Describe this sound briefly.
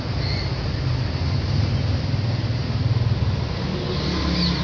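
Outdoor ambience picked up by a Samsung Galaxy A3 (2015) phone's microphone: scattered short bird calls over a steady low rumble.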